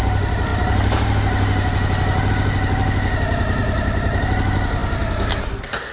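Suzuki V-Strom motorcycle engine running steadily at low revs while the bike is ridden slowly into a parking spot. It stops near the end, followed by a sharp click.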